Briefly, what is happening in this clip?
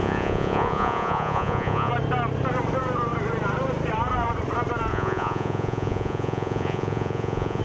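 A motorcycle engine running steadily at speed, with a man's voice calling or shouting loudly over it.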